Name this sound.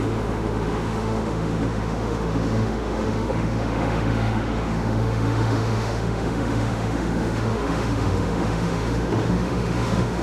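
boat engine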